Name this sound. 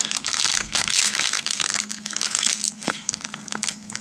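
card pack wrapper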